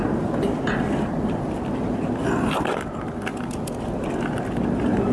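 Spanner turning the levelling nut on the threaded post of a steel frame's adjustable footing: a few scattered metal clicks and scrapes, the loudest a short clatter about halfway through.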